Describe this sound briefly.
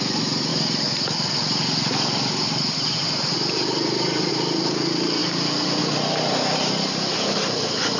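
Steady chorus of insects, a continuous high-pitched buzz that does not let up.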